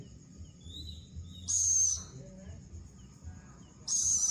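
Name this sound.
owl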